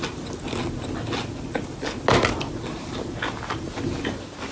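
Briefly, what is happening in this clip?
A person eating close to the microphone: chewing and biting into a KFC Zinger crispy fried chicken sandwich, with coleslaw.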